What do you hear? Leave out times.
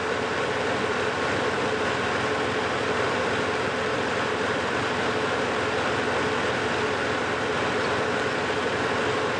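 Diesel shunting locomotive built by Djuro Djaković, its engine idling steadily.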